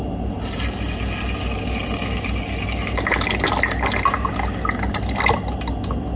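Methanol trickling faintly from a plastic squeeze bottle into the burner cup of a small brass Red Camp alcohol stove, with a few brief drips. This is the stove being filled with fuel.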